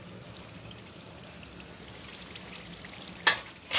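Keema in a yogurt and tomato masala simmering quietly under a covered pan: a faint, steady bubbling hiss. Near the end come two sharp knocks, about half a second apart.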